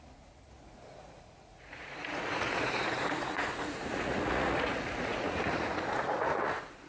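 Mountain bike tyres rolling over a dirt trail, with crunching and small knocks from the bike, starting about two seconds in and loudest near the end as the rider passes close.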